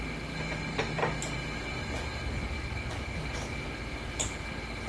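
Steady low background rumble with a faint steady whine, over which small metal parts are handled on a workbench: two light clicks about a second in and one more near the end.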